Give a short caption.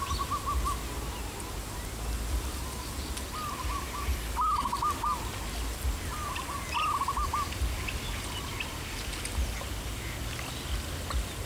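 Birds calling.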